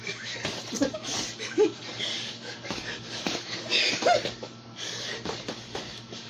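Boxing gloves slapping and thudding during close sparring, with scuffing feet, breathing and a few short grunts, the loudest about one and a half and four seconds in.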